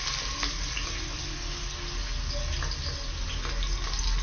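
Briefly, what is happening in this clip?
Chopped red onions frying in sunflower oil in a stainless steel bowl, sizzling steadily while stirred with a wooden spoon, with small clicks of the spoon.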